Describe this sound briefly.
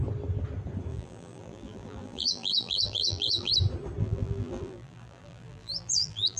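Great tit (the grey-backed 'gelatik batu' form) singing three loud phrases. The first two are fast runs of six or seven repeated notes.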